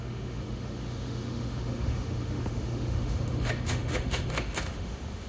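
Crest 2000 series ceiling fan running on high: a steady motor hum with the even rush of air from the blades and some bearing noise. About three and a half seconds in, a quick run of about six sharp clicks.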